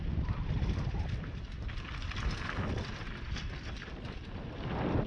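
Downhill mountain bike riding fast down a dirt trail: wind buffeting on the bike-mounted camera's microphone over a continuous low rumble of tyres on dirt and stones, with many quick rattles and clicks as the bike goes over bumps.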